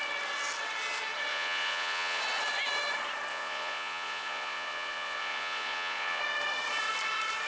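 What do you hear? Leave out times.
Two-tone sirens (German Martinshorn) of approaching fire engines.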